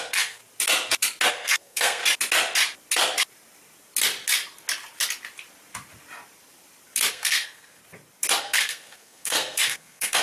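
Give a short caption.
DeWalt staple gun firing staples through velvet fabric into the wooden headboard frame.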